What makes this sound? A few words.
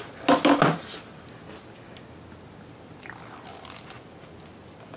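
plastic bag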